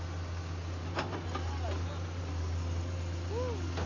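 Heavy diesel engine idling steadily with a low hum, with a couple of sharp clicks just over a second in.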